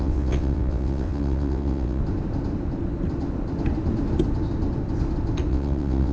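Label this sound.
toy bricks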